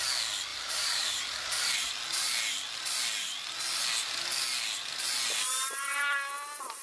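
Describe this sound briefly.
Electric angle grinder with a sanding disc grinding a brass three-blade boat propeller blade, taking metal off to balance the propeller.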